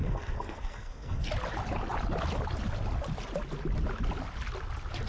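Water lapping and splashing against a kayak's hull as it is paddled, with wind buffeting the microphone in low rumbles, strongest at the start and about four seconds in.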